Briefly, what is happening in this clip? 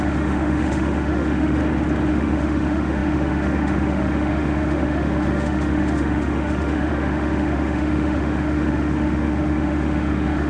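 Auxiliary power unit of a parked UH-60M Black Hawk running steadily before engine start, rotor still stopped: a steady hum with several held tones.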